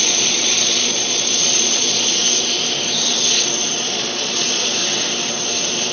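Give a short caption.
A steady high hiss of dental-office equipment, with a faint steady hum under it, while orthodontic brackets are pried off the teeth with debonding pliers.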